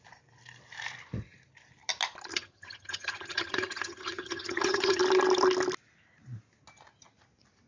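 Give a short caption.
Kinnow mandarin halves squeezed in a hand-held aluminium lever juicer, juice splashing and dripping into a plastic jug, with clicks and knocks from the metal press. A longer steady run of liquid comes late on.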